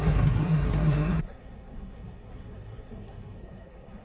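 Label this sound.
tractor engine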